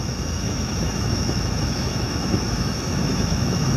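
Gas fire table flame burning with a steady low rushing noise, under a constant high-pitched insect trill.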